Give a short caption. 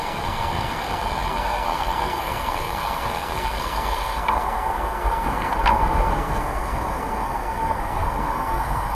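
Wind rumbling on the microphone and tyre and road noise from a road bike being ridden, with a thin steady high tone underneath.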